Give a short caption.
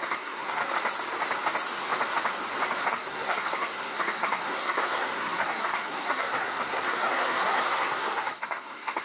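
Diesel-hauled container freight train passing close by: steel wheels clattering over the rail joints as the flat wagons roll past.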